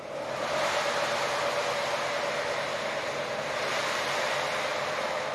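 O gauge model train running along the three-rail track: a steady rolling rush of metal wheels on rail with a steady motor whine, building up about half a second in.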